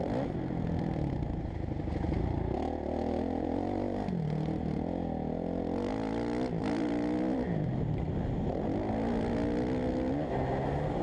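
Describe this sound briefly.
Motocross bike engine heard from on board, revving up and dropping back over and over as the bike accelerates, changes gear and slows on a dirt track.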